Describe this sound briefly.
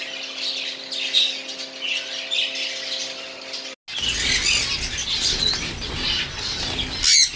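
Budgerigars chattering and squawking in a cage over a steady hum. After an abrupt cut, a flock of white zebra finches chirps continuously.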